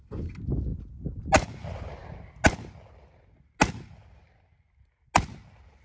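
AK-47 rifle fired four times in single shots, a second or so apart and unevenly spaced, each crack followed by a short echo trailing off.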